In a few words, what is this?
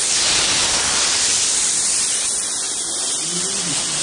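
hiss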